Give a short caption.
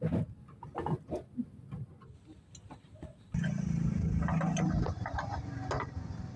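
Scattered light clicks and taps from hand work fitting a plastic signal lamp into the sheet-metal rear body of a jeep.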